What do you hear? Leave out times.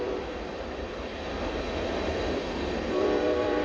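CSX AC44CW 446's Nathan K5LA five-chime air horn sounding weak.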